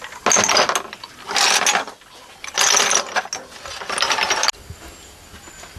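Boiled snail shells clattering and clinking against each other and a ceramic bowl in four short rattling bursts about a second apart, the last cutting off suddenly.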